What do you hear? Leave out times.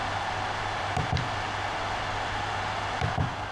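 Feelworld L2 Plus live switcher's cooling fan running at fan speed 2, a steady hiss.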